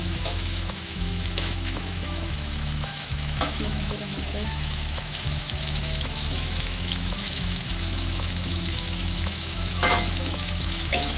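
Egg and tomato stir-fry sizzling steadily in a metal wok, with a few sharp clinks of a metal spatula and spoon against the pan. A low steady hum runs underneath.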